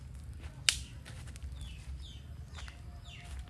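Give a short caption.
Small wood fire crackling.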